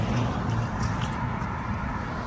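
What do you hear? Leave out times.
Traffic noise.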